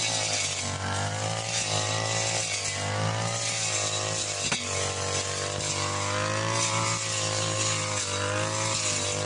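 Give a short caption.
Backpack-mounted petrol brush cutter running steadily at high speed, its engine pitch dipping and recovering again and again as the cutting head sweeps through grass.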